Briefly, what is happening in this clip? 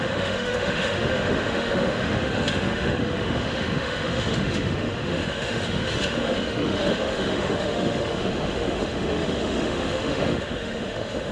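Caterpillar Challenger MT865C rubber-track tractor's C18 six-cylinder diesel engine running under load while pulling a Lemken reversible plough through the soil.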